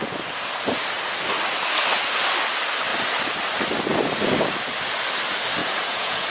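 Gusty storm wind rushing and buffeting the microphone over the wash of the surf, with heavier gusts around four seconds in.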